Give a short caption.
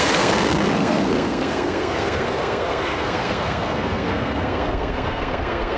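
Lockheed Martin F-22 Raptor's twin F119 turbofans on landing approach: a high, slightly wavering whine over a jet rumble that builds as the fighter nears.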